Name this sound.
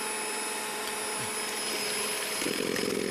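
hand mixer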